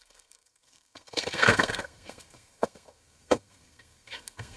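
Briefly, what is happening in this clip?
Foil-wrapped Bowman Draft baseball card packs being handled.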